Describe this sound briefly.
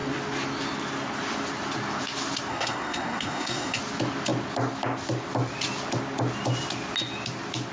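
Stone pestle pounding chilies, garlic and seeds in a stone mortar to make a curry paste.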